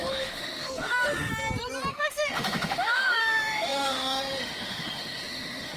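A toddler's high-pitched wordless calls, gliding up and down in pitch, with the longest about a second in and about three seconds in.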